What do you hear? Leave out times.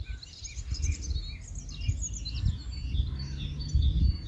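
Several songbirds singing at once in a morning chorus, with many overlapping chirps and trills.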